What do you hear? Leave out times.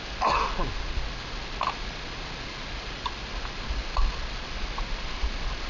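Mountain bike rolling over a dirt singletrack: a few sharp clicks and rattles.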